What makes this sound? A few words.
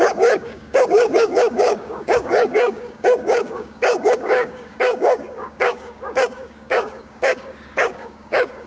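dog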